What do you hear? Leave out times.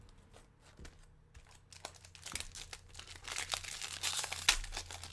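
Foil Bowman baseball card pack wrappers being torn open and crinkled by hand, in spells of crackling with short pauses between packs.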